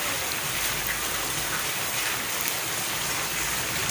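Heavy rain falling onto ankle-deep floodwater covering the ground, a steady hiss of drops striking standing water.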